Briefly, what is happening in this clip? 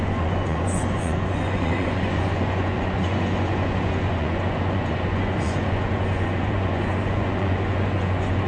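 Steady road noise inside a moving car at highway speed: a constant deep rumble of tyres and engine under an even hiss.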